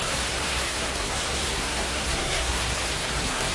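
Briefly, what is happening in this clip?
Steady hiss of light rain, even and unbroken, with a low rumble underneath.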